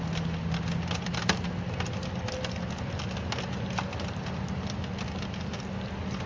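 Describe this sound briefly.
Steady rain falling, a dense patter of close drops ticking on a surface over a low rumble.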